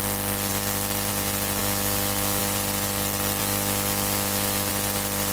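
Steady electrical hum over a soft hiss, unchanging throughout, typical of mains hum in a recording or sound-system line with nothing else going on.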